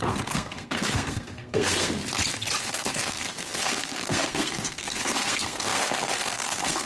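Plastic bubble wrap crinkling and rustling as hands unwrap it, a few separate crinkles at first, then dense and continuous from about one and a half seconds in.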